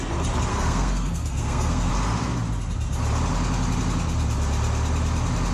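Detroit Diesel 8V71 non-turbo two-stroke V8 diesel of a 1981 Silver Eagle bus, idling steadily with a soft puffing 'pffft' at the exhaust, not metallic or mechanical, like a puff of compressed air. The owner takes it for a misfire on the left bank, as if one injector is not firing and one cylinder gets no fuel.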